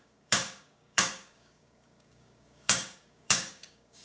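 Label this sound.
hammer on anvil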